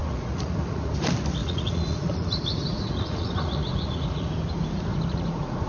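A single sharp strike of a golf club into bunker sand, about a second in, as a downhill-lie bunker shot is played out of the sand.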